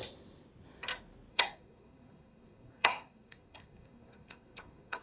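A screwdriver working the screws of a metal bracket to loosen it: scattered sharp clicks and taps of metal on metal, with a quick run of clicks near the end.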